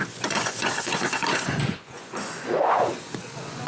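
Kitchen clatter: a quick run of clicks and knocks from utensils and pans, then a short whoosh that swells and fades about two and a half seconds in.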